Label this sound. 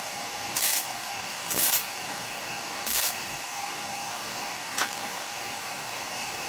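MIG welder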